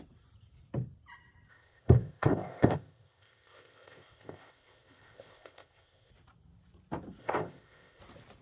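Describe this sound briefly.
Knocks and thuds of prefab cat house panels bumping against their cardboard shipping box and the wooden porch as they are lifted out and set down, with rustling of the box.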